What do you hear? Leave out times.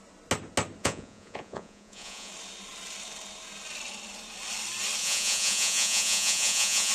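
Hyundai cordless drill boring holes through a laser mounting plate.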